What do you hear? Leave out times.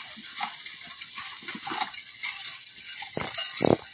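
Horse-drawn hay rake working through dry hay: a steady dry crackling rustle with light clatter from the rake.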